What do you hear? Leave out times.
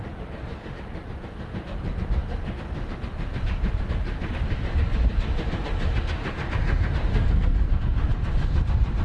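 Steam locomotive working hard as it approaches.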